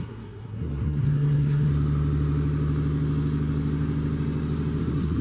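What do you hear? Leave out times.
Cummins ISX diesel engine of an International ProStar dump truck running steadily under a full load of gravel, heard inside the cab.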